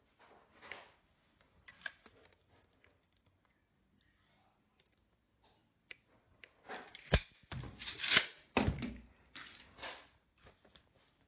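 Handling noise from a metal tape measure and a plastic lighter on a tabletop: faint clicks and rubs, then a run of louder knocks and scrapes starting about six and a half seconds in as things are moved and set down.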